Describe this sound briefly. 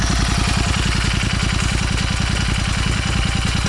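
Royal Enfield Continental GT 650's 648cc parallel-twin engine idling steadily through an AEW aftermarket exhaust, an even beat of exhaust pulses.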